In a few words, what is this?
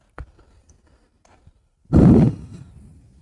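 sigh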